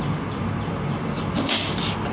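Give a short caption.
Knife halving Brussels sprouts on a wooden cutting board.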